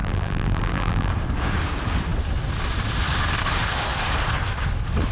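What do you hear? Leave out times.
Wind buffeting the microphone of a camera carried while skiing downhill: a steady low rumble with a hiss above it.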